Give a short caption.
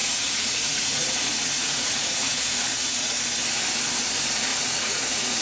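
Glassblower's bench gas torch burning with a steady, even hiss.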